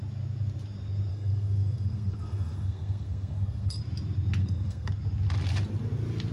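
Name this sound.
metal chain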